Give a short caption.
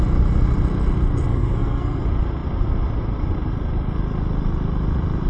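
2024 Husqvarna Svartpilen 401's 399 cc single-cylinder engine running steadily under wind rush on the microphone.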